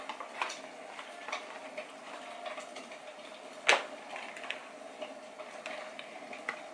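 Light clicks and taps from handling a cardboard game box and a stiff paper sheet, with one sharper click about four seconds in, over a faint steady hum.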